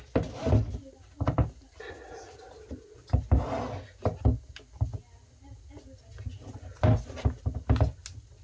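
Irregular sharp clicks and knocks with a stretch of rubbing in the middle: a Bosch GBH 24VFR SDS hammer drill's quick-change chuck being handled, its locking sleeve pushed forward to release the chuck from the drill.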